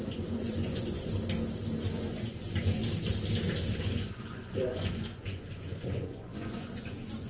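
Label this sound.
shower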